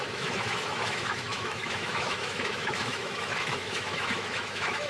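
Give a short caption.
A herd of zebras and wildebeest crossing a river: a steady rushing, splashing wash of water with many small scattered knocks and scuffs.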